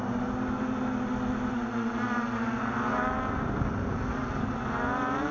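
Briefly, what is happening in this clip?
Quadcopter drone's propellers and motors humming steadily, heard from the drone's own onboard camera.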